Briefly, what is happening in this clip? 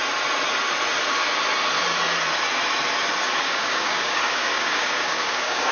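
Handheld gas soldering torch burning with a steady hiss, heating a fluxed copper sweat joint on a new water valve until it is hot enough to take solder.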